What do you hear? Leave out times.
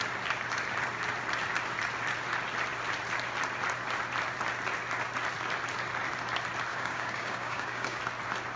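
A church congregation applauding steadily.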